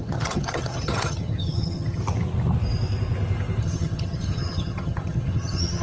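Cats eating wet food from plastic tubs: a few sharp clicks about half a second in, then soft irregular chewing, over a steady low rumble with faint high chirps.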